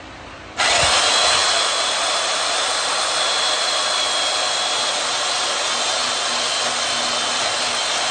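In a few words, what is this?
bandsaw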